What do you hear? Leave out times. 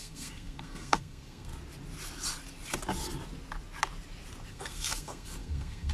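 Lenormand playing cards being drawn and laid out on a table: faint, scattered swishes and light taps as each card is slid into place.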